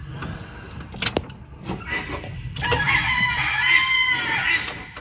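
A rooster crowing once, one long call of about two seconds starting about three seconds in. A couple of sharp clicks come a little over a second in.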